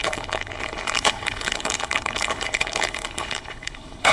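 Small clear plastic bag of O-rings crinkling in gloved hands as it is opened and rummaged through: a run of crisp crackles, with one louder crackle near the end.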